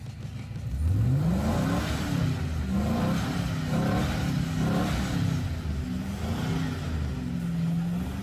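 Engine of a four-wheel-drive off-road vehicle revving hard. It climbs sharply about half a second in, then rises and falls again and again, about once a second.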